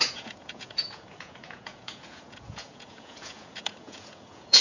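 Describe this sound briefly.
Scattered light clicks and taps, irregular.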